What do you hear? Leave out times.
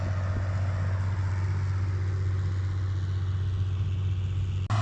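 Torpedo 9006A Special tractor's air-cooled diesel engine running steadily under load, pulling a three-furrow plough.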